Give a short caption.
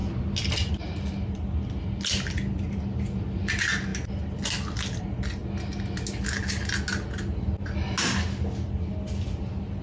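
Eggshells tapped and cracked open against the rim of a ceramic bowl: several separate sharp cracks spread out, with a steady low hum beneath.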